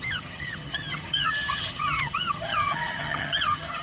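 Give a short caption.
Newborn puppies whimpering and squeaking.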